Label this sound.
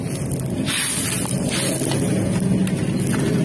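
cooking utensil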